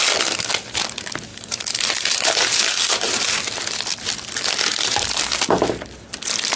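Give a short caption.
Foil trading-card pack wrappers being torn open and crumpled by hand.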